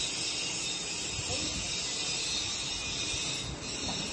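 A 50 kg stainless-steel paddle mixer's electric gear motor running at a steady, even hiss-like whir with a low rumble underneath.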